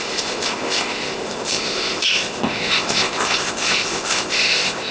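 Oiled hands rolling rosquete dough into a rope on a floured wooden table: soft, irregular rubbing and brushing of palms on dough and wood, with one sharper scuff a little over two seconds in.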